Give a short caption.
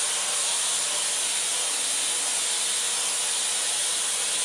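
Vacuum cleaner running steadily, a constant rushing hiss over an even motor hum, its hose nozzle drawing air over a duck's feathers.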